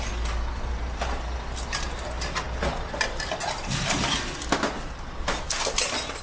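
Irregular metallic clanks and clinks of steel scaffolding planks and pipes being handled and knocked together, over the low rumble of street traffic.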